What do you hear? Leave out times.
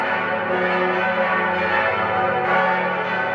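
Eight church bells of St. Ottilien Archabbey ringing together in full peal, tuned to F♯, A, C♯, E, F♯, G♯, A and B. Their strikes overlap continuously in a dense, steady wash of tones.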